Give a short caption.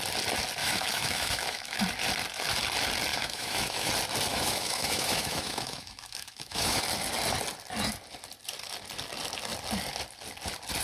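Plastic wrapping around Mini Brands capsule balls crinkling and rustling as it is handled and pulled at by hand.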